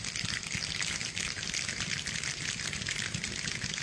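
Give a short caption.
A large choir imitating rain with their hands: a dense patter of many small clicks and rustles that grows steadily thicker and louder, like a shower building toward a downpour.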